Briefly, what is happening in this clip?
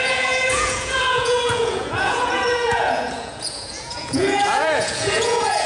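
A basketball bouncing and players' shoes moving on a hard court during a game, under steady talking and calling out from players and onlookers.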